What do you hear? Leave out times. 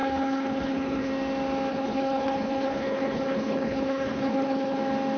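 Steady mechanical hum: a constant pitched drone with several overtones, unchanging in pitch or level, with a few faint clicks of tool work.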